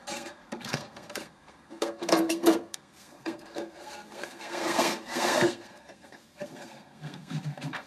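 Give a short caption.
A wooden loudspeaker cabinet being handled.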